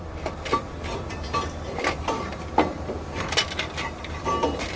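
Irregular metallic clinks and knocks as an exhaust manifold is worked by hand into place against the engine and surrounding parts, over a low steady hum.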